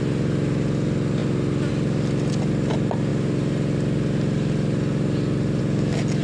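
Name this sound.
knife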